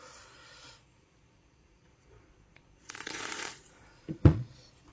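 Hands handling a vape box mod and fitting the metal top cap onto its rebuildable atomizer: a faint rustle, a short scraping rasp about three seconds in, then one sharp thump a second later.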